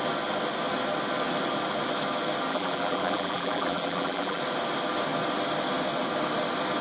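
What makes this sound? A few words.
lathe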